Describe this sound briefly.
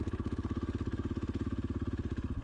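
Single-cylinder four-stroke dirt bike engine running at trail speed, the engine note dipping and picking up a few times as the throttle is eased off and opened again.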